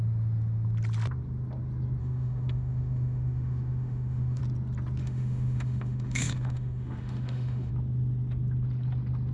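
A steady low drone, with a few light clicks and a sharper click about six seconds in.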